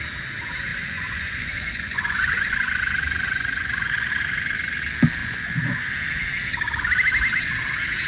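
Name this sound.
animal calls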